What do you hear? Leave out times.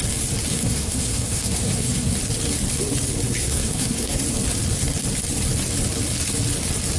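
Wood fire burning in a fireplace: a steady hiss full of small crackles.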